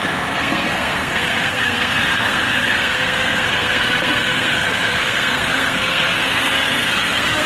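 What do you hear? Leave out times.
Yarbo robotic yard machine fitted with its S1 snow-blower module, its electric drive and attachment motors whirring steadily as it drives across the lawn.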